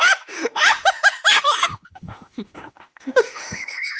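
Laughter in short, broken bursts through the first two seconds, then a pause and another brief burst about three and a half seconds in.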